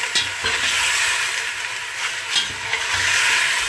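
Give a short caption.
Chicken pieces sizzling as they fry in a stainless steel stockpot, stirred with a metal spoon that knocks and scrapes against the pot now and then.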